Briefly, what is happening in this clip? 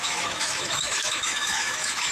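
Frozen gelato being shaved off a turning dry-ice-chilled roller drum by a scraper blade: a steady, gritty scraping full of fine rapid clicks.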